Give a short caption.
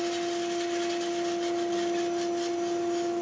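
Bandsaw cutting lengthwise through a plastic USB flash drive and its metal connector: a steady motor hum under a high whining rasp from the blade in the cut.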